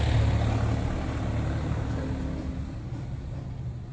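Low, steady vehicle rumble with a faint hum, growing quieter over the last second or so as the phone moves into the car's cabin.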